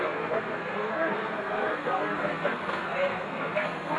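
Several people talking and calling out at once, their voices overlapping, over a steady low background rumble.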